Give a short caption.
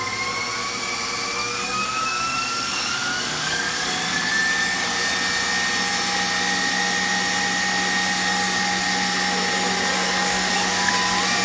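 KitchenAid Professional 600 stand mixer's wire whip beating eggs and sugar at high speed.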